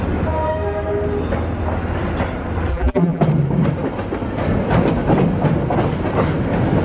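Vietnamese passenger train moving out of the station: a steady low rumble, with a short tone stepping down in pitch around a second in. A little before three seconds in comes a brief gap, then the wheels clatter rhythmically over the rail joints as the train rolls on.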